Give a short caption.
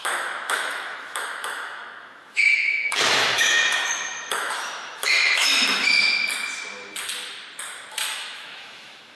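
Table tennis rallies: the ball clicking off rubber paddles and bouncing on the table in quick exchanges, with three rallies separated by short pauses.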